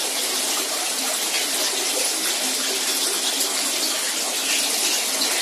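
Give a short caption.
Steady running water, a constant even rush.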